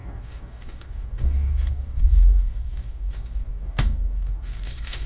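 Foil Pokémon booster pack being torn open and crinkled by hand, the crinkling starting about four and a half seconds in. Before that, cards are handled and set down, with a few low thumps and a sharp click.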